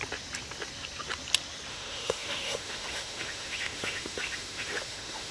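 A person eating with chopsticks: mouth noises of chewing, a string of short irregular smacks and clicks, with one sharper click about a second in.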